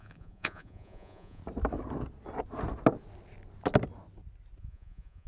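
Handling noises from unhooking a caught speckled trout aboard a plastic fishing kayak: a few sharp clicks and knocks, with a stretch of scuffing and rustling in the middle.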